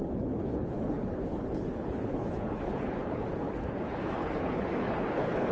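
Wind blowing in a snowstorm: a steady low rushing rumble that turns brighter and hissier from about three and a half seconds in.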